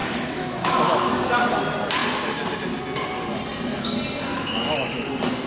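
Badminton rackets striking a shuttlecock in a doubles rally, a sharp crack roughly once a second, with short high squeaks of sneakers on the court floor between the hits.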